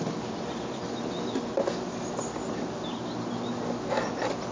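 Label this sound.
wires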